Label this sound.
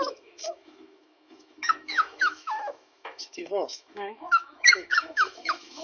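puppy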